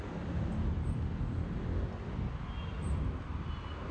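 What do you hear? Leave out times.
Street traffic along a city avenue.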